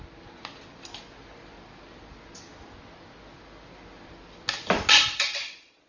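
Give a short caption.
Hard plastic casing parts of a mini Bluetooth keyboard being handled: a few light clicks.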